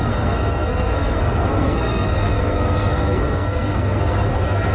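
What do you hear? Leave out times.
UH-1Y Venom helicopter running on deck, its turbine engines and rotor making a steady, loud noise with a thin steady whine, heard from inside the open cabin.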